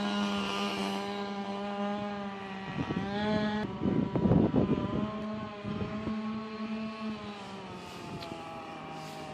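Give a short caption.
Small two-stroke engine of a Go-Ped motor scooter running under a rider.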